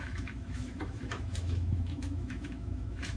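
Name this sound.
gloves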